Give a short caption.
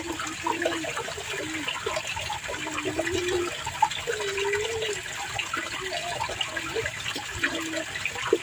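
Water running in a rice-field irrigation channel.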